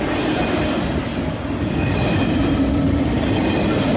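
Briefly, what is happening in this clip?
Double-stack container well cars of a freight train rolling past, steel wheels rumbling and clacking on the rail with a faint squeal.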